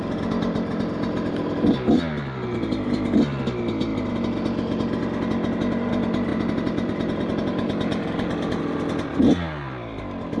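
Dirt bike engine running while being warmed up, mostly at a steady low idle. It is blipped three times: about one and a half seconds in, a second and a half later, and near the end, with the revs falling back down after each.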